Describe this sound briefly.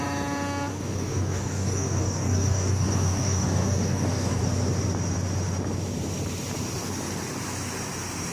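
High-speed passenger craft under way: a steady low engine drone with a thin high whine over it, mixed with rushing wind and churning wake water.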